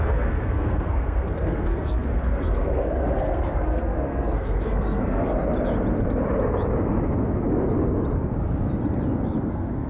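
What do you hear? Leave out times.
A Boeing 737-800's CFM56-7B turbofan engines at takeoff power.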